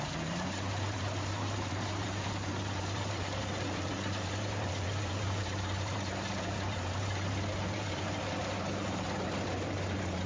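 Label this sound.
combine harvester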